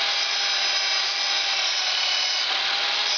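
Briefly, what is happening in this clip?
Cordless drill whining steadily as it cranks over a seven-cylinder Jacobs L4MB (R-755) radial engine for its first start in years, its pitch sagging now and then under load.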